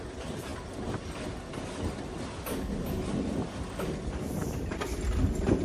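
CF7 diesel locomotive rolling along jointed track, heard from its cab: wheels clattering over rail joints under the running noise of the locomotive, growing louder near the end.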